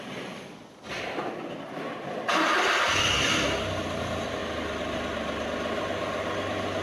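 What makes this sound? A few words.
car engine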